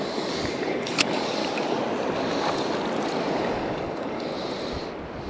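Choppy shallow sea water sloshing and lapping around a wader and his push net, a steady rushing wash with soft surges every couple of seconds, and wind on the microphone. A single sharp click about half a second in.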